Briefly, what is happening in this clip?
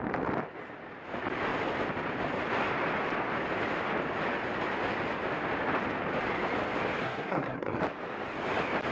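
Steady wind buffeting the microphone of a mountain biker's camera while riding fast on a gravel road, mixed with the rumble of tyres on gravel.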